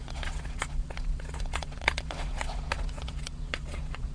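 A plastic dibber poking holes in soil through a plastic seed-spacing template: irregular clicks, taps and crunchy scrapes, over a steady low hum.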